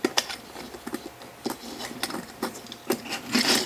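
Plastic parts of an Ironhide action figure clicking and knocking as hands fiddle with it, with a denser scraping rustle near the end.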